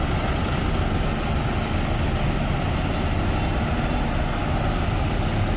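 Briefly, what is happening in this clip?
Large coach bus engine idling, a steady low rumble.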